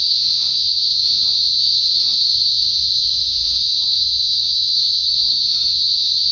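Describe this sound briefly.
A chorus of cicadas (kuliglig) singing as one loud, steady, high-pitched buzz.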